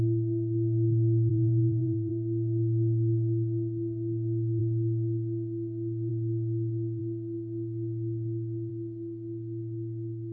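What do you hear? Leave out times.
A singing bowl ringing out: a low hum and a clear higher tone held together with a slight regular wobble, slowly fading.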